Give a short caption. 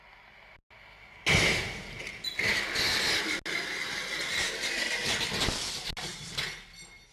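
A car passes softly on the street.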